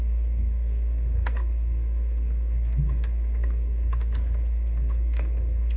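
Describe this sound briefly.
Scattered small clicks and taps of a screwdriver and small metal parts against an open laptop chassis.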